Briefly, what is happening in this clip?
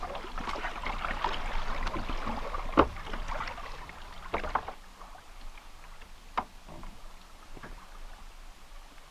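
Kayak paddle strokes dipping and splashing in lake water.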